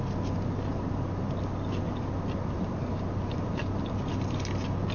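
Close-up chewing of a mouthful of chicken sandwich, with faint wet mouth clicks, over a steady low hum in a car cabin.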